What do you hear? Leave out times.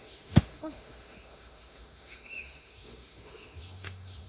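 Outdoor ambience: birds chirp now and then over a steady high hiss, with footsteps and rustling in grass.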